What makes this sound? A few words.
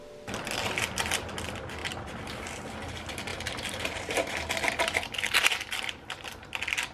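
food packaging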